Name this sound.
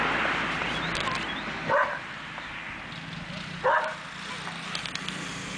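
dog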